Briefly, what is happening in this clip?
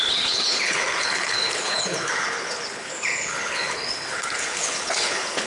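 Birds calling and chirping, short high notes and quick falling phrases, over steady outdoor air noise.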